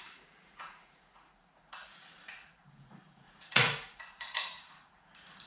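Allen wrench tightening the screws of a metal cross block on a printhead mounting bracket: a string of sharp metal clicks and knocks at uneven intervals, the loudest about three and a half seconds in.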